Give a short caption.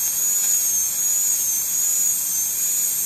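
High-speed dental handpiece with a round bur cutting out a silver amalgam filling from a molar.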